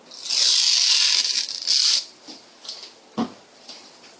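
A hand and knitted sleeve moving close to the microphone as they reach to the front panel of the audio interface, a hissy rustle for about two seconds, followed by a few faint ticks and one short sharp click about three seconds in.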